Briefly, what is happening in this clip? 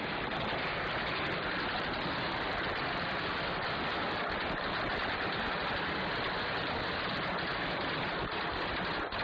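Heavy gunfire.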